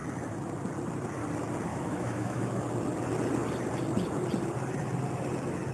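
Steady low background drone, with a few faint scratches of a marker pen writing on a whiteboard.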